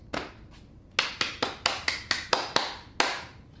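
A person clapping their hands quickly, about eight sharp claps in a row at roughly five a second.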